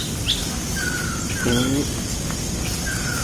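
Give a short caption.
Forest ambience.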